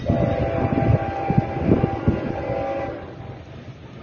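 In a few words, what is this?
train horn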